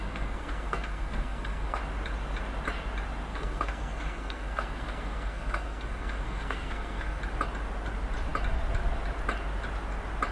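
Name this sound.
ticking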